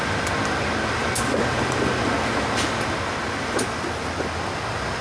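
GE C44-9W (Dash 9) diesel-electric locomotive leading a passenger train, its diesel engine running with a steady low drone as the train rolls slowly in, with a few sharp clicks now and then.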